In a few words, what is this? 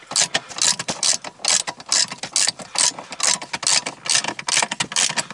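ratchet wrench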